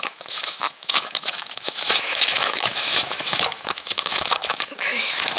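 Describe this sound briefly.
Camera handling noise close to the microphone: irregular rustling, scraping and sharp clicks as the camera is unscrewed from its mount and moved by hand.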